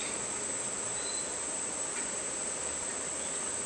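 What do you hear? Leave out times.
Steady high-pitched insect chorus, a continuous shrill drone.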